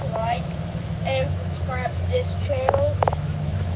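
High-pitched voices talking and exclaiming over a steady low hum, with a few sharp clicks near the end.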